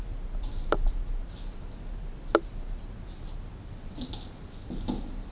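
Footsteps scuffing and crunching over a debris-strewn floor, with a couple of sharp clicks or snaps, over a low steady hum.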